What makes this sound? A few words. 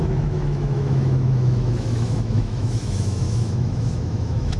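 car engine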